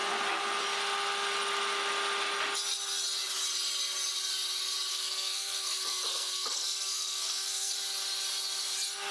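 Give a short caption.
Table saw with a circular blade ripping knotty softwood boards lengthwise: a steady blade whine under the hiss of the cut, changing abruptly several times.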